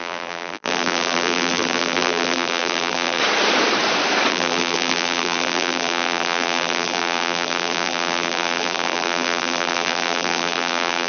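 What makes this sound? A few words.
stream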